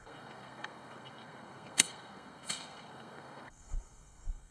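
Firework pops: one loud, sharp crack about two seconds in and a weaker one under a second later, with a few fainter clicks before and a sharp tick near the end.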